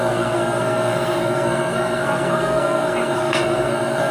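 Steady machine hum with several constant pitches, and a single short click about three and a half seconds in.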